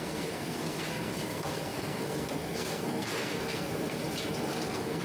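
Gas stove burner running under a wok of boiling vegetable soup, a steady rumble. A few light clicks of a metal spoon against the wok.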